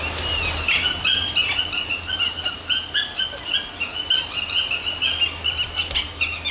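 Dhole pups begging the adults for food with rapid, repeated high-pitched squeals, several a second.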